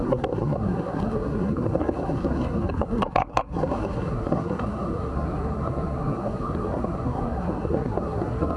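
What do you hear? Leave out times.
Boeing 747-400 cabin noise during the climb after take-off: the jet engines' steady roar heard from inside the cabin, with several steady engine tones.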